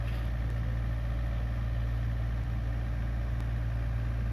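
Komatsu PC45 mini excavator's diesel engine running steadily.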